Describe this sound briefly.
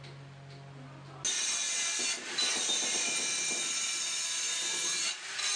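Handheld angle grinder cutting through a ceramic tile.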